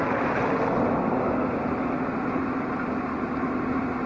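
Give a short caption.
A large engine runs steadily, a droning hum made of several constant tones.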